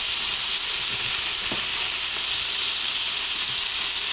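Pieces of peacock bass fillet sizzling steadily in hot olive oil in a frying pan, with a couple of faint pops.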